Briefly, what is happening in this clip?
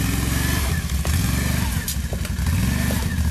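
Can-Am ATV engine running at low revs under load as the quad crawls over rocks, the throttle pulsing and easing off in short spurts.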